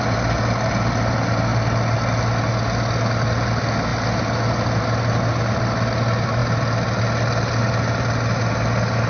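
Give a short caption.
A large farm engine running steadily at one constant speed: a low, even drone that does not change in pitch or loudness.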